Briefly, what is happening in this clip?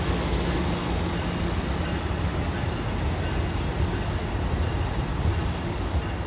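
Amtrak Pacific Surfliner passenger train pulling slowly out of the station.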